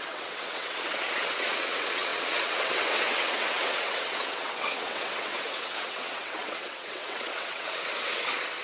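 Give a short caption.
Sea waves washing against the concrete tetrapods of a breakwater: a steady wash of water that swells and eases.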